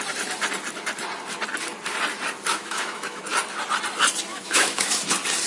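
Ballpoint pen scribbling shading strokes on a carpet: a quick, uneven run of short scratchy strokes.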